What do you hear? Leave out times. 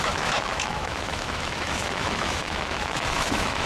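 Heavy rain falling steadily on a wooden deck and a tent's fabric, with now and then a short crackle or knock as the tent fly and poles are handled.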